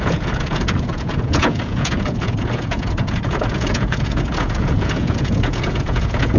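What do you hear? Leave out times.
Steady rain falling, with many separate drops tapping sharply close by.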